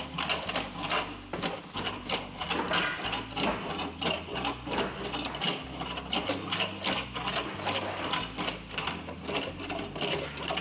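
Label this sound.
hand plane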